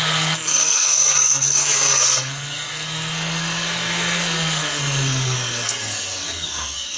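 A small Harbor Freight 3-inch variable-speed electric grinder runs at a high whine and sounds mean as it winds up. From about half a second to two and a half seconds in, it grinds against a regulator housing with a loud harsh hiss, cutting a test spot to check the metal. It then runs free and winds down, the whine falling away over a couple of seconds, followed by a few light clicks.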